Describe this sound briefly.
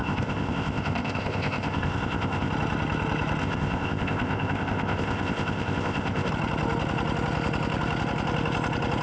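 Kubota RT120 single-cylinder diesel engine of a two-wheel walking tractor running steadily under load as the tractor works through a flooded, muddy rice paddy.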